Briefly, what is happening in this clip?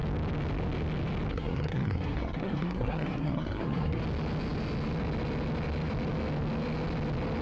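Syma X5C quadcopter's four small coreless motors and propellers whirring loudly, heard through the drone's own onboard camera microphone. A steady hum sits over a dense rushing noise.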